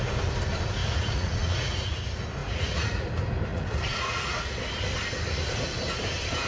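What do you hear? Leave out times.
Open-top coal hopper cars of a slow-moving CSX coal train rolling past: a steady low rumble of wheels on the rails, with high wheel squeal that comes and goes.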